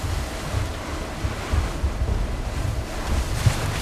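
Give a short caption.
Loose paper rustling and crunching as dancers leap into and scramble over a heap of it.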